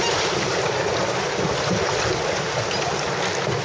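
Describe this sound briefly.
Wind blowing across the microphone over choppy water lapping and splashing around small sailing dinghies, a steady rushing noise with a few small splashes.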